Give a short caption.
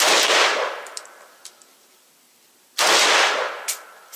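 Norinco MAK-90, a semi-automatic 7.62x39mm AK-pattern rifle, fired shot by shot.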